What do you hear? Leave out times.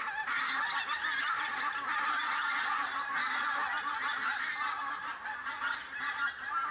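A few faint clicks.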